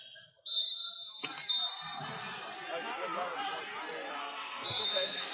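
Wrestling hall hubbub: background chatter with several short, shrill whistle blasts from referees, and a single sharp thud about a second in.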